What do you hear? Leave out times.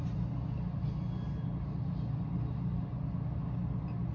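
Steady low mechanical hum of a motor or fan running in the background, with a few faint chewing sounds as a sandwich is eaten.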